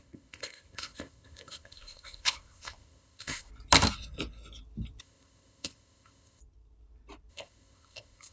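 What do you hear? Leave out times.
Scattered small clicks and taps of metal and plastic pry tools on a tablet's circuit board and frame as the connector latches are flipped up, a few of them sharper and louder, over a faint steady hum.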